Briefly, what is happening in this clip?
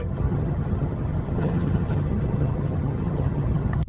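Steady low rumble of a bus's engine and road noise while under way.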